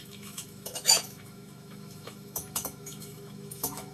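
Scattered light clicks and clinks of tableware and food being handled while eating, the loudest about a second in, over a steady low hum.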